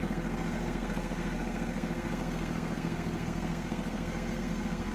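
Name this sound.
tractor engine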